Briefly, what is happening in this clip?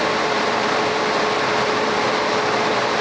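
Laser cutting machine running as it cuts into stone tile: a steady rush of air with a constant hum.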